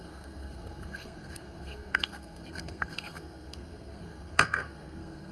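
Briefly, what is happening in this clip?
Plastic spoon scraping and tapping against a plastic bowl and a steel bowl as thick carrot paste is spooned into idli batter: scattered light clicks and knocks.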